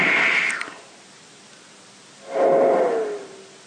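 Serge modular New Timbral Oscillator frequency-modulated by the Dual Random Generator's timing-pulse noise: a band of noise centred on the oscillator's pitch. It sounds twice with a silent gap between. The first burst sits high; the second is lower, with a faint pitch sliding slightly down inside the noise.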